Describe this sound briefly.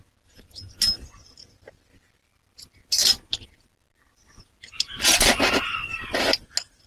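Metal workshop handling noises.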